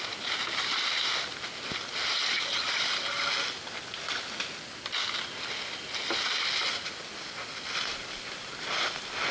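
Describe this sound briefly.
Bungee cord being pulled and wrapped around a wooden log pole: irregular scraping and rubbing of the cord against the wood, with several sharp clicks along the way.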